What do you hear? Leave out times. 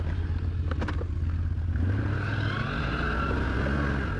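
Can-Am ATV engine running steadily under way.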